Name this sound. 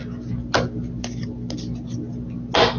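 card pack wrapper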